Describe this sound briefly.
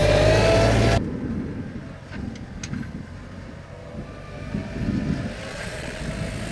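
Hitachi ZW40 wheel loader's diesel engine running close by and revving up with a rising whine.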